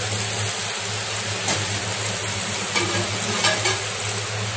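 Thick stuffed brinjal curry sizzling in a metal pot on a gas stove, over a steady low hum. A few light clinks of metal utensils on the pot come through the sizzle.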